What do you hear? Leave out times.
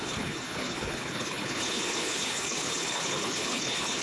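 Steady jet-engine noise on a carrier flight deck.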